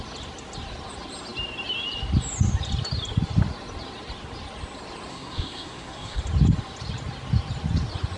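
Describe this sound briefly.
Outdoor ambience at a busy honeybee hive entrance: a faint steady hum, with small birds chirping now and then.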